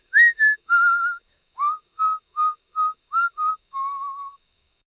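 A person whistling a short tune in two phrases of about six clear notes each. Each phrase ends on a longer held note, and the second phrase is pitched lower than the first. The tune stops about four seconds in.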